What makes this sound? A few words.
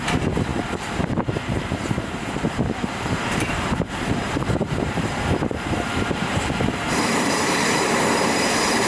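helicopter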